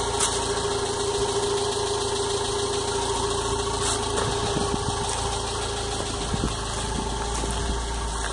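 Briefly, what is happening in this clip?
A 1965 Volvo Amazon's four-cylinder engine idling steadily, heard first over the open engine bay and later nearer the exhaust, where a low rumble comes up.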